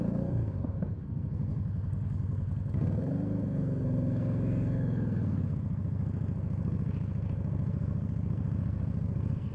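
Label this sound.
motorcycle engine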